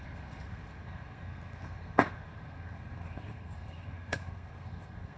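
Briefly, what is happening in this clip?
Thrown knives striking a wooden target round.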